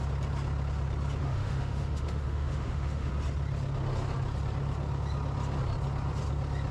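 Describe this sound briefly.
Tractor engine running steadily while working a hay baler.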